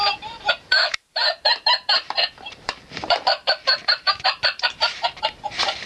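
A rapid run of short cackling calls, about five a second. Near the end comes one long held call that drops in pitch as it ends.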